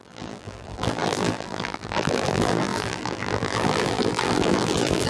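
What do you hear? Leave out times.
Plastic tarp rustling and crinkling as it is handled over a firewood stack, mixed with footsteps crunching in snow.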